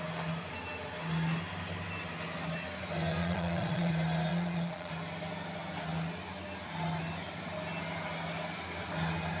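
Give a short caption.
Kubota DC-70 Plus combine harvester's diesel engine running under heavy load as the tracked machine churns through deep paddy mud, bogged down and working its way out. The engine note is steady and low, swelling louder several times as the load rises.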